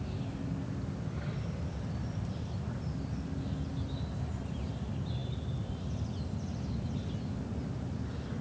...a continuation of the earlier recording made in this beautiful, peaceful field of sheep and birds.
Reading, UK, 1 May 2017, 08:51